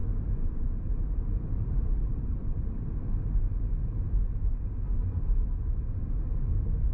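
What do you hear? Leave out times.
A car driving.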